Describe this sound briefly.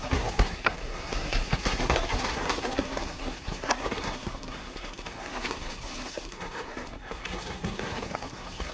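Mountain bike riding fast downhill: tyres rumbling over wooden boardwalk, dirt and rock, with a constant clatter of small knocks and ticks from the bike.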